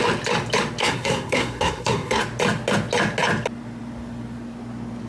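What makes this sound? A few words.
kitchen utensil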